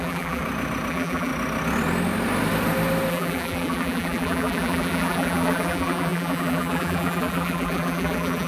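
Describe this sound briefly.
2006 JCB 3CX backhoe loader's diesel engine running steadily.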